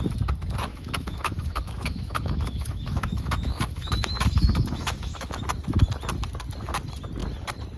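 A small dog's boots tapping on concrete pavement as it trots on a leash: a quick, irregular patter of clicks, several a second, over a low rumble.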